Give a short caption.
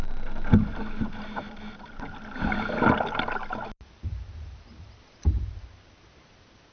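Plastic kayak hull scraping and knocking over shoreline rocks as it is pushed off, picked up loud and close by a camera mounted on the bow.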